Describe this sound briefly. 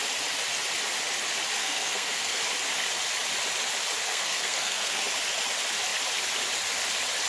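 Thin waterfall trickling and splashing down a rock face, a steady rushing of water.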